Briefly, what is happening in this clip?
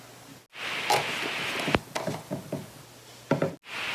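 Liquid poured from a thermos flask into a small cup, with knocks as the flask and cup are handled and set on the table.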